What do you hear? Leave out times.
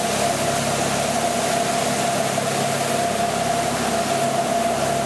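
Fishing boat's engine running steadily under way, with the rush of water and wind and a steady higher whine above the engine note.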